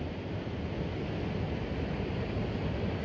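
Steady wash of low surf on a sandy beach, an even rushing noise with no single wave breaking out from it, with wind rumbling on the microphone.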